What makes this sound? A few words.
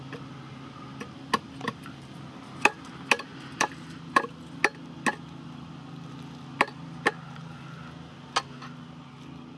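billhook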